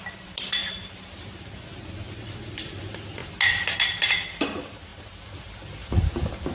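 Metal spoon and glass bowls clinking, with a few sharp ringing chinks about half a second in and a cluster of them around four seconds, as flour is scraped from one glass bowl into another. Near the end, soft low knocks of wooden chopsticks stirring flour into batter in the glass bowl.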